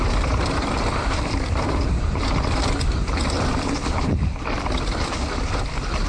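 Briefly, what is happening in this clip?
Mountain bike running fast down a dirt enduro trail: wind buffets the microphone over the tyre noise, with frequent knocks and rattles from the bike over bumps.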